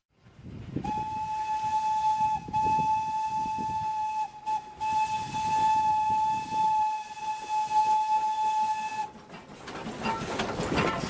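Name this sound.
steam whistle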